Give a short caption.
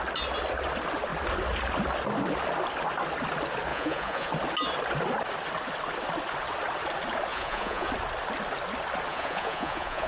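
Shallow rocky stream running over stones: a steady rush of water, with a few sharp clicks.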